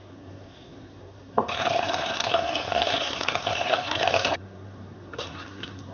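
Water poured from a pitcher into a copper pot: a steady splashing pour that starts about one and a half seconds in, runs about three seconds and stops abruptly, followed by a few light clicks.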